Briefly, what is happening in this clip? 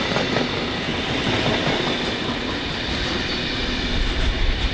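Freight train of wagons rolling past at speed, its wheels clattering steadily over the rails.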